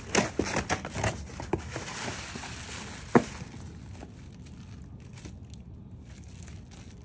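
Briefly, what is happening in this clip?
A shipping package being opened by hand: irregular rustling, crinkling and tearing of packaging, with scattered handling clicks and knocks.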